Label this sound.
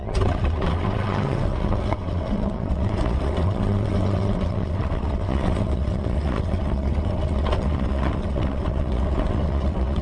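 aircraft engine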